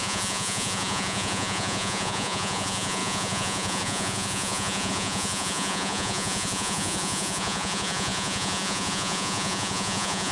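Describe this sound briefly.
Sawmill bandsaw running steadily with a constant mechanical drone as its blade cuts through a slab of teak.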